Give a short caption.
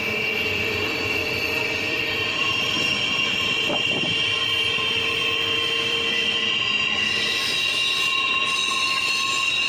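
Double-stack intermodal freight train rolling past, its wheels giving a steady high-pitched squeal over the rumble of the cars.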